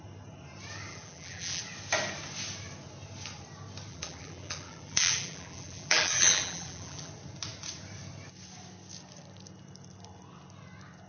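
Kitchen utensils and dishes knocking and clinking: a scatter of sharp hits, loudest about five to six and a half seconds in, over a low steady hum.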